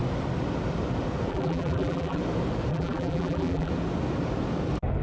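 Road and engine noise inside a car's cabin at freeway speed, a steady low rumble. It breaks off abruptly near the end and a steadier hum follows.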